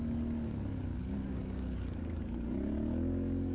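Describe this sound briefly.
ATV engines running and revving off-road, the engine note rising and falling with the throttle. The sound changes abruptly a few times where separate riding shots are joined.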